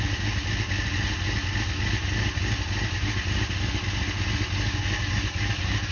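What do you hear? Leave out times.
Cammed 6.0-litre LS V8 with a Sloppy Stage 2 camshaft, idling steadily; the engine has not yet been given its base tune.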